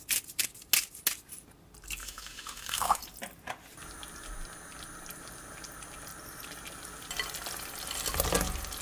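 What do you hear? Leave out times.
Garlic, oil and cooking wine sizzling in a nonstick wok with a steady hiss.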